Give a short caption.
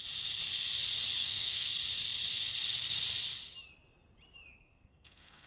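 Snake sound: a rapid rattling buzz fading out.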